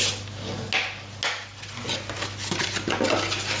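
A bone folder rubbed firmly along the score lines of folded cardstock, burnishing the creases with repeated scraping strokes, with two sharp clicks about a second in.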